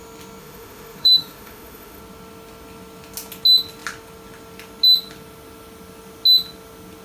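Cool mist humidifier's control panel beeping four times, one short high beep per button press, as its humidity setting is stepped up on the display. A steady faint hum runs underneath.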